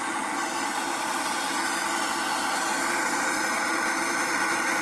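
Gas torch running steadily with a hissing rush, preheating the gear set of a BMW E36 differential before it is welded.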